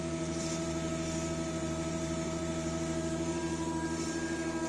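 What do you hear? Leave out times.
Holzmann HOB 400V planer-thicknesser's feed motor and gearbox running at a constant speed, a steady whine of several held tones over a hiss. The owner takes the gearbox to be damaged.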